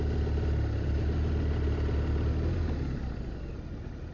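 Motorcycle engine running with a steady low note, loud for the first three seconds, then fading under wind noise as the bike gets under way.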